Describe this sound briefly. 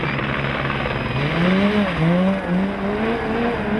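Rally cars passing one after another through the stage in a series of cuts. Their engines rev hard, with the pitch repeatedly climbing and dropping through gear changes and lifts off the throttle.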